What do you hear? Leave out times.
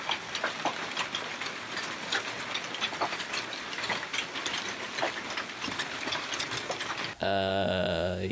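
Heavy hail pelting down: a dense, steady clatter of countless hailstones striking the ground and splashing into a pool, over an even hiss of the driving storm.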